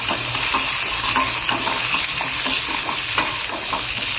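Chana dal and urad dal sizzling steadily in hot oil in a metal kadai, with irregular light clicks of a spoon stirring and scraping the pan as the dal is fried until brown.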